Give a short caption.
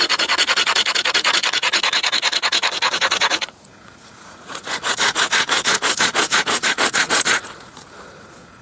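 Antler being ground on an abrasive stone.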